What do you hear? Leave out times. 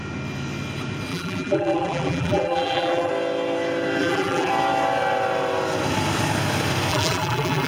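Diesel freight locomotive horn sounding the grade-crossing signal.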